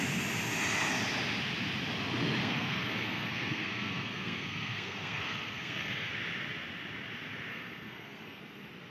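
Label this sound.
jet aircraft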